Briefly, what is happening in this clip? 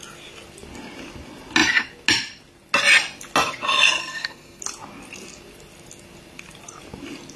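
A metal spoon clinking and scraping against a ceramic plate in scattered clusters as food is scooped up, with quiet chewing in between.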